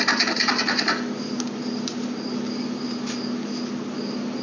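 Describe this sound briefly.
A scratch-off lottery ticket being scratched.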